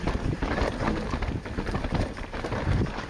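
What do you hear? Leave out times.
Mountain bike riding down a rough dirt singletrack: tyres rolling on dirt and rocks and the bike clattering over bumps, with rushing wind on the microphone. The knocks come irregularly all through.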